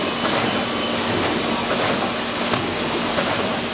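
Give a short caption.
Bubble-film envelope making line running.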